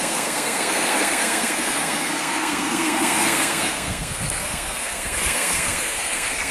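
Sea surf washing against a rocky shore, a steady hiss. Wind buffets the microphone in low, uneven gusts from about halfway through.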